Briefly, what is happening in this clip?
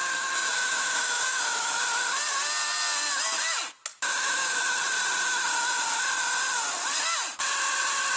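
WEN 16-inch cordless electric chainsaw cutting through a log. The motor whines steadily and its pitch wavers and dips as the chain bites into the wood.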